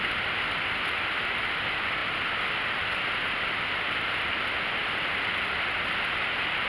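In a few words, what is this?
background noise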